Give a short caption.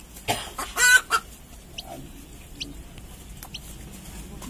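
Desi chicken clucking.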